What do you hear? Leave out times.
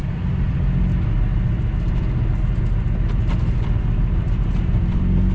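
Cummins ISX diesel engine of a Kenworth W900L truck running at low speed as the truck creeps along, heard from inside the cab as a steady low drone whose pitch shifts slightly a few times.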